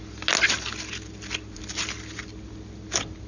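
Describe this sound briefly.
Glossy glitter slime being squeezed and stretched by hand, giving scattered sticky clicks and pops over a faint steady hum.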